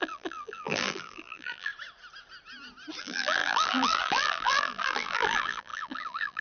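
People laughing, loudest through the middle, with a short sharp burst of noise about half a second in and another near the end.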